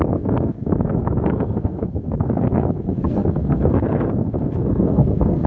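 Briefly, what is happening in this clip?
Wind blowing across the microphone, loud and gusty.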